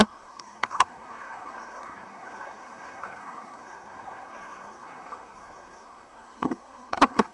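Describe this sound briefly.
Muffled water sloshing and swishing against a camera dipping in and out of a swimming pool at the waterline.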